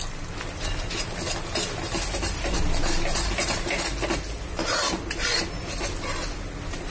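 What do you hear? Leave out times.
Metal spatula scraping and stirring a thick khoya (mawa) barfi mixture around an aluminium kadai, in irregular rasping strokes against the pan with a few louder scrapes. The mixture of khoya, sugar, cardamom and almonds is being stirred continuously as it cooks.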